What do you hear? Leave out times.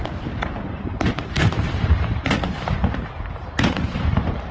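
Aerial fireworks display.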